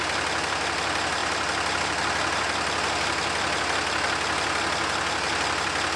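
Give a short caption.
Dodge Ram pickup engine idling steadily, with the newly fitted air-conditioning compressor engaged and drawing refrigerant into the system.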